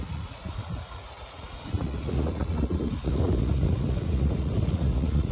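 Wind buffeting the microphone in gusts, heavier from about two seconds in, over the steady splash of a small artificial waterfall falling into a pool.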